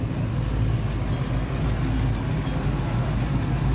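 Supercharged V8 of a 1970 Dodge Charger idling as the car creeps along, a steady, choppy low engine note.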